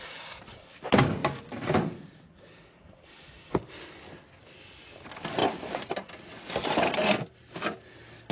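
Scrap items being handled and shifted in a junk pile: irregular clattering, knocks and rustling of plastic and metal pieces, with a single sharp knock about three and a half seconds in.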